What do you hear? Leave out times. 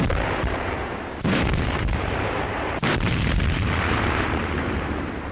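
Battle sounds of artillery fire and gunfire on an old newsreel soundtrack.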